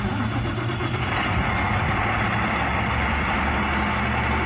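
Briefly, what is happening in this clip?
Aerial ladder fire truck's diesel engine running and pulling away.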